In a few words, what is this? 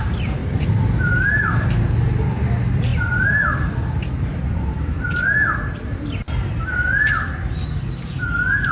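bird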